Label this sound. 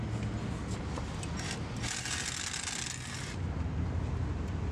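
hand tools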